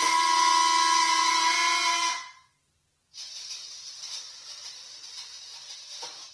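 The RC jet's retractable landing gear motors whine steadily while the gear retracts, then cut off abruptly about two seconds in. A fainter steady hiss follows until near the end.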